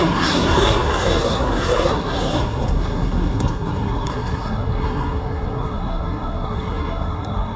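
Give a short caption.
Outcast 8S RC truck's 1100kV brushless motor whining as it is revved up and down again and again, over the rush of tyres on dirt.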